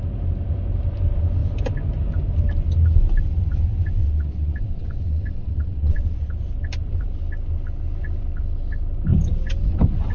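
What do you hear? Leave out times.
Car driving: a steady low rumble of engine and tyres on the road.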